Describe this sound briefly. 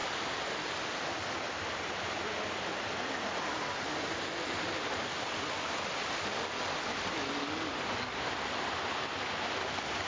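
Fountain jets splashing into a stone basin: a steady rush of falling water.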